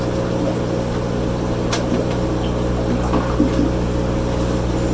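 Steady low hum of electromagnetic diaphragm aquarium air pumps running, with a single sharp click about two seconds in as equipment is handled.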